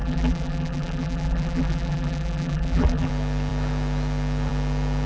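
Steady low electrical mains hum with a faint hiss, and one soft faint tap about three seconds in.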